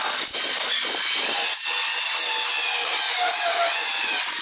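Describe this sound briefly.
Metal lathe turning a metal tractor pin, the cutting tool giving off a high, wavering squeal with occasional clicks and knocks.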